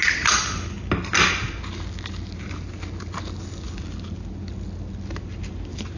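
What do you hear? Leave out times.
Slime being squeezed out of a plastic piping bag.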